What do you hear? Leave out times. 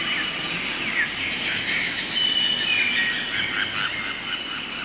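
Outdoor chorus of many birds whistling, chirping and trilling over a steady high-pitched insect drone.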